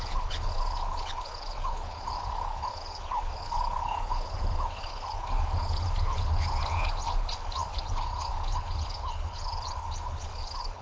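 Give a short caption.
Frogs calling in a steady chorus.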